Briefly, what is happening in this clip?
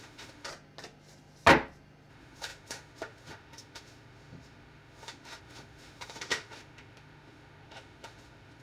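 Tarot cards being shuffled by hand: a run of quick, irregular card flicks and clicks.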